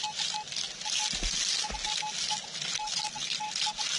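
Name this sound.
metal detector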